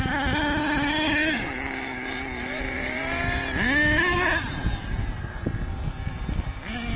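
Small nitro engine of a radio-controlled monster truck running at high revs with a high, buzzing note. It eases off about one and a half seconds in, revs up sharply and loudest about three and a half seconds in, then drops back.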